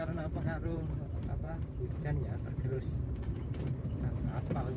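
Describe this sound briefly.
A 2007 Daihatsu Terios TX running on the road, heard inside the cabin as a steady low rumble of engine and road noise. A voice wavers along over it.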